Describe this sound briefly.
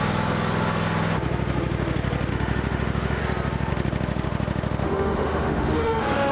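Gravely zero-turn mower's engine running steadily as the mower is driven out and up a loading ramp onto a trailer.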